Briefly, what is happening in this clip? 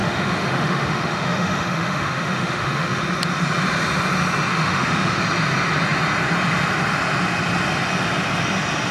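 Jet engines of an Airbus A320-family airliner running as it rolls along the runway.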